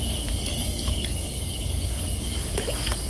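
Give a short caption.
Steady night chorus of crickets and other insects, several unbroken high-pitched trills layered together. Faint scattered clicks and small splashes come from a net being handled in shallow water.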